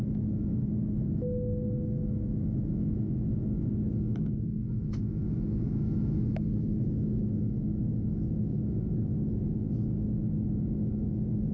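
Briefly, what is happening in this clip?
Steady in-flight cabin drone of an Airbus A330's Rolls-Royce Trent 700 turbofans, heard from a window seat: a constant low rumble with a steady hum over it. A few faint clicks from the cabin come through now and then.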